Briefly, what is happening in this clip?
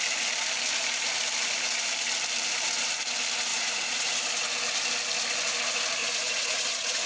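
Mini tractor engine running steadily, powering a sugarcane de-trashing machine at work.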